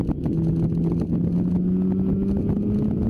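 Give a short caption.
Motorcycle engine running at road speed under heavy wind rush on the microphone.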